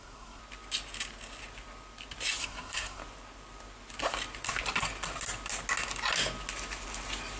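Paper and cardstock being handled on a cutting mat: faint rustles and soft taps, with a run of sharper clicks and scrapes from about four to six seconds in.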